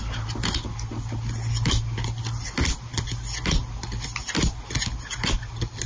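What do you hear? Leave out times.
Glossy baseball trading cards being flipped through one at a time in the hands, each card clicking and snapping as it is slid off the stack.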